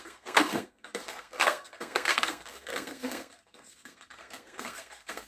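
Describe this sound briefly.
Long latex modelling balloons squeaking and rubbing against each other and the hands as they are twisted and bent, in irregular squeaks that go on throughout.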